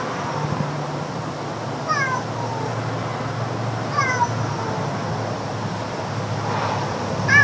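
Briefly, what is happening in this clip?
A cat meowing over and over.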